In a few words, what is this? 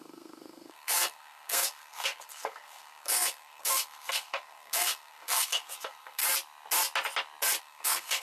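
cordless drill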